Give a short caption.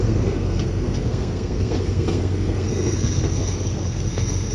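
Alsthom diesel-electric locomotive hauling a passenger train past at low speed.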